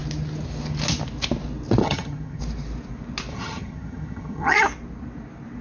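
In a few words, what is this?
cat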